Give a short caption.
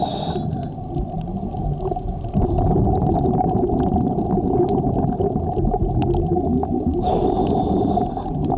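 Underwater recording: a steady low rumble and hum.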